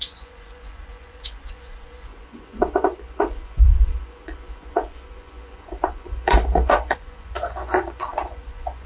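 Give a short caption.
Small steel parts of an SVT-40 trigger guard being handled and fitted together by gloved hands: scattered clicks and light metal taps.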